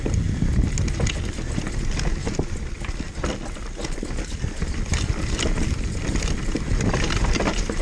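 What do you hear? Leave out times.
Downhill mountain bike going fast down a rough trail: tyres rumbling over dirt and rocks and the bike rattling, with many sharp knocks and clacks, over wind on the microphone.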